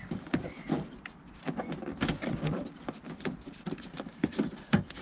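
Plastic door vapour barrier being peeled back off its sticky black sealant and handled: an irregular run of crackles and sharp clicks.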